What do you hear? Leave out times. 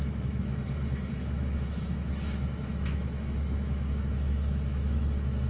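Steady low machine hum.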